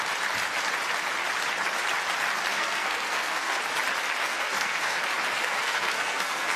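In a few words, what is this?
applause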